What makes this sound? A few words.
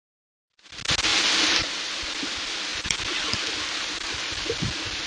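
rain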